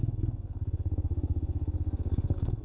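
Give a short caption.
Four-wheeler (ATV) engine running under way on a rough dirt trail.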